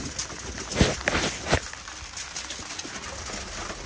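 Phone handling noise: a few short knocks and rubs against the microphone in the first two seconds as the rain-wet camera lens is wiped by hand, then a faint steady hiss of rain.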